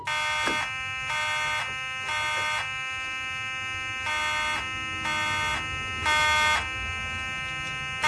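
A fire alarm manual pull station is pulled with a sharp click, and the alarm system starts at once: several fire alarm horns sound in the temporal code 3 pattern, three blasts about a second apart then a pause, repeating, over a steady tone that stays on underneath.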